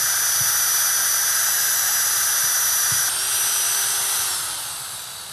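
Battery-powered drill spinning fast with a cardboard toilet-roll tube on its chuck, winding old fishing line off a reel spool: a steady high whine with a hiss. It dips briefly about three seconds in, then eases off and gets quieter near the end as the drill slows near the bottom of the spool.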